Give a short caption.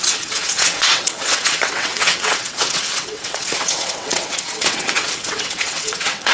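Plastic bubble wrap and packing tape crinkling and tearing as a wrapped bundle is opened by hand. It comes in irregular crackly bursts.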